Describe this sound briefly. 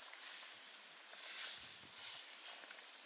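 Steady, high-pitched drone of insects in chorus, unbroken throughout, with a few faint clicks.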